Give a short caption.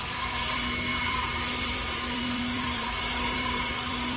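Lawn mower running steadily.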